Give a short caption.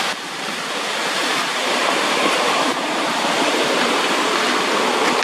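Steady rushing noise of wind, through the trees and over the microphone, slowly swelling.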